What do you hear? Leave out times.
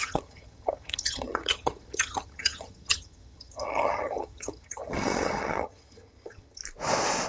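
Close-miked chewing and wet mouth sounds of someone eating creamy shrimp spaghetti: many small irregular clicks and smacks.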